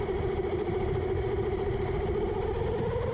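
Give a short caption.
Onboard sound of a 1/8-scale brushless electric RC car driving.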